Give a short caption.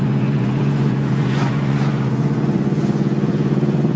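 1979 Pontiac Trans Am's 403 V8 with Flowtech and Magnaflow exhaust, heard from inside the cabin on the move.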